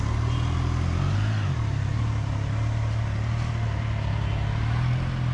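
Triumph Trident 660's three-cylinder engine running at a steady idle, with a brief dip and wobble in pitch about one and a half seconds in as the bike is eased forward.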